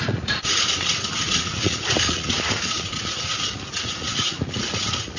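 Manual lathe running: a steady mechanical whirr and rattle with a high hiss and a faint steady whine. The hiss drops out briefly a few times.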